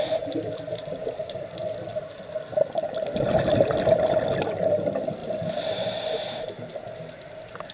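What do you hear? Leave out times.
A scuba diver breathing through a regulator underwater.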